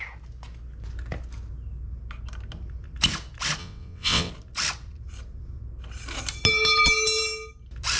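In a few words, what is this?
reciprocating saw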